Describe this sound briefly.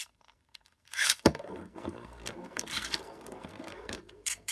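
Beyblade ripcord launches.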